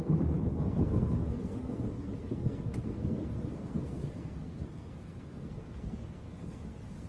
thunder recorded whilst inside my house